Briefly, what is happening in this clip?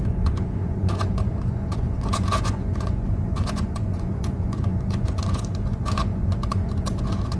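Plastic faces of a Sengso Crazy Megaminx puzzle clicking and clacking as they are turned by hand, in irregular quick runs of turns.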